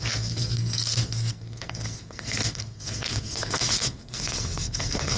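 A sheet of paper rustling and crinkling as it is folded in half and creased by hand, in a run of irregular crisp scratches and rubs.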